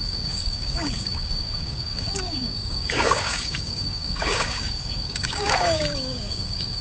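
Water sloshing, with two brief splashes about three and four seconds in, and a few short falling vocal sounds. A steady, thin high tone runs underneath.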